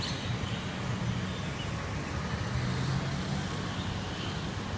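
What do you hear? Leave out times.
Outdoor ambience: a steady low hum with a few faint, brief bird chirps scattered through it.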